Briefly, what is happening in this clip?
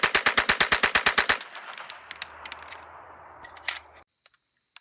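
A WWII German MP-40 submachine gun, made in 1943 and chambered in 9mm, firing outdoors. Single shots alternate with three long full-auto bursts of rapid, evenly spaced shots. Between them come quiet gaps and a stretch of low rumbling noise.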